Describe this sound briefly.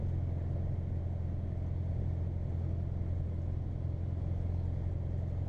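Cessna 150L's four-cylinder Continental O-200 engine and propeller running at low power, heard from inside the cockpit.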